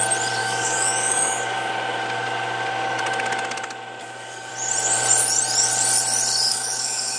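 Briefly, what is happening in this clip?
Mill-lathe combo running with a steady motor hum and gear whine while a 27/64-inch twist drill in the tailstock bores into spinning Delrin bar stock.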